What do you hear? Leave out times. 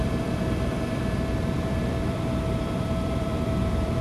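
Helicopter in flight heard from inside the cabin: a steady engine and rotor drone with a constant high-pitched tone over it.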